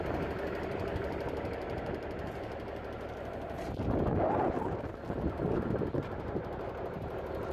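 Diesel engine of a 1991 Freightliner FLD120 semi tractor idling, a rapid, steady, even clatter of firing pulses, with a louder swell about halfway through.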